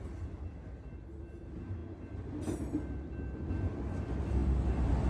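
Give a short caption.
Freight train's autorack cars rolling past.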